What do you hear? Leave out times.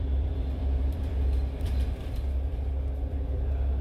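Steady low rumble of engine and tyres heard from inside a bus cruising at speed on an expressway, with a steady hum under it.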